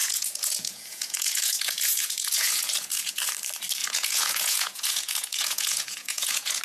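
Foil trading-card booster pack wrapper crinkling and being torn open by hand, a dense crackle with a short lull about a second in.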